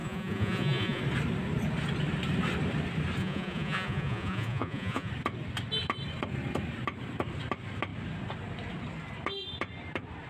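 Meat being chopped with a cleaver in quick, irregular strokes, starting about four and a half seconds in, over street traffic and background voices.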